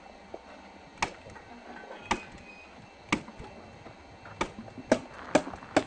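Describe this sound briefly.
Distant pistol shots from elsewhere on the range: about eight short, sharp cracks at irregular gaps, the last few closer together, over a steady hiss.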